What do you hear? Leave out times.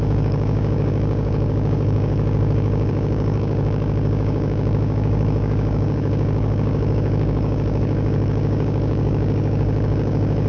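Subaru WRX's turbocharged flat-four idling steadily and loud just after a cold start, through a fully straight-piped 3-inch exhaust: catless downpipe, no resonator or mufflers, quad tips.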